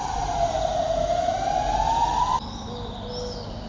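Emergency vehicle siren wailing, its single tone slowly falling in pitch and then rising again, cut off abruptly about two and a half seconds in. A quieter background follows, with a faint steady hum and a few short chirps.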